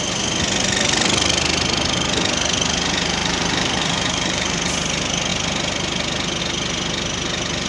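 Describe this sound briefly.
Double-decker bus engine running with a low, throbbing drone.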